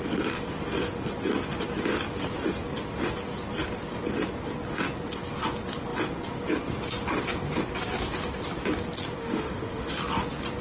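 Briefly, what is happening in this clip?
Chewing and crunching of frozen ice chunks coated in matcha and milk powder: a steady run of crisp crunches.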